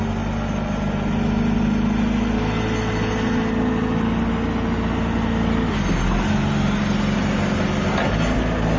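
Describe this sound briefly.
JCB Midi CX compact backhoe loader's diesel engine running at idle, its speed stepping up and down a few times.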